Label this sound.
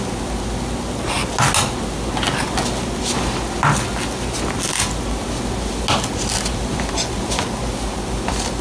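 cracker tapping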